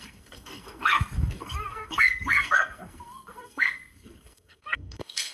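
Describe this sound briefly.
Cattle mooing: three long, drawn-out moos, the last the longest.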